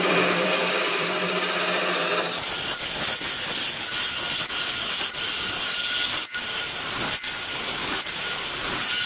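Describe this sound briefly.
Turning chisel cutting into a spinning wooden spindle on a wood lathe: a steady scraping hiss, broken several times by brief gaps where the tool comes off the wood.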